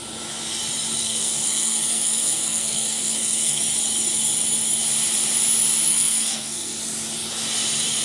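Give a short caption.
Hot air rework station blowing a steady hiss of hot air while reflowing a chip onto a laptop motherboard.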